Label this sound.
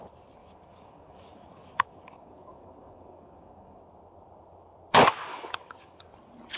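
shotgun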